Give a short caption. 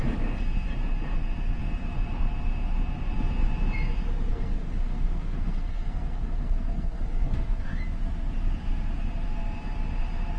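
Odakyu 5000 series electric train with a Mitsubishi SiC VVVF inverter, heard from inside the car running between stations: a steady rumble of wheels on rail.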